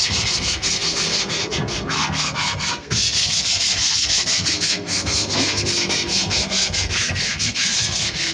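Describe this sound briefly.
Sandpaper rubbed by hand over a bare wooden door panel in quick back-and-forth strokes.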